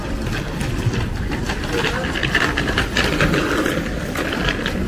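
Street ambience: indistinct voices of people nearby over a steady low hum, with a few light clicks about two to three seconds in.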